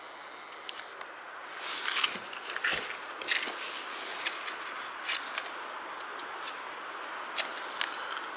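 Paper rustling in short bursts as a sheet is handled and spread over split kindling wood, with small clicks and handling noises. About seven and a half seconds in comes one sharp click.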